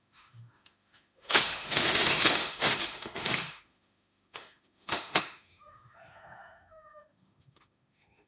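Thin wooden strips clattering against each other and a stone floor as they are spread out by hand: a dense rattle lasting about two seconds, then two short knocks.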